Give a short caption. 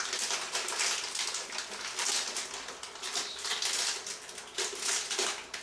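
Thin plastic bag crinkling and rustling in irregular bursts as it is handled and opened.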